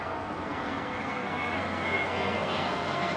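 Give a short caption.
Twin-engine Airbus A320-family jet airliner passing low overhead, a steady jet engine roar that swells gradually, with a high turbine whine that slowly falls in pitch as the plane goes by.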